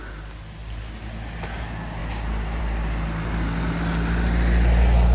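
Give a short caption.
A motor vehicle passing on the nearby road.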